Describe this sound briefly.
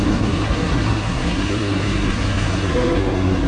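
Sport motorcycle engine heard from onboard at track speed.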